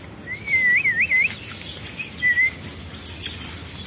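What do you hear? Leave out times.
Rose-ringed parakeets calling.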